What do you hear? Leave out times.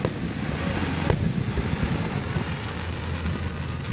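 Aerial firework shells bursting during a fireworks finale.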